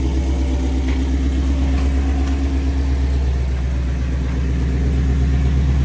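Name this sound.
car engine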